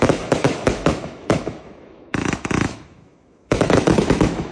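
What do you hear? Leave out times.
A Pyrocentury "Gold Blauer Himmel" consumer fireworks compound firing rapid volleys of shots and bursting shells in several salvos.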